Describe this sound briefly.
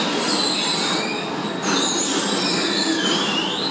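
Bumper-car ride running: a steady, loud din of the cars moving about, with knocks through it and wavering high squeals.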